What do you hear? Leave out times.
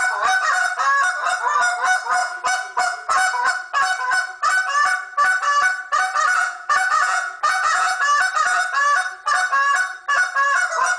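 Goose call (a Super Mag short-reed call) blown in a calling routine. It opens with three separate drawn-out honks.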